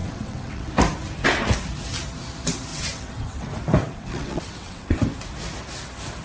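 A Bullmastiff's paws on a tile floor and against a small padded pet bed as he climbs in and turns around: faint, scattered taps and rustles, about one or two a second.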